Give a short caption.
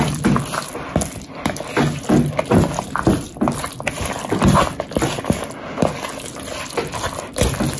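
A spoon stirring a thick mayonnaise-bound chicken salad in a bowl.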